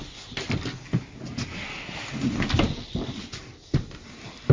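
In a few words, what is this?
sofa bed frame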